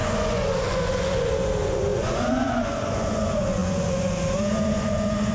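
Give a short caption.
Spedix Black Knight 210 racing quadcopter's brushless motors and propellers whining in flight, their pitch rising and falling with the throttle.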